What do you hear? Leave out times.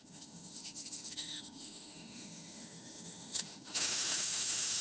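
Hand work on foam and balsa model-aircraft parts.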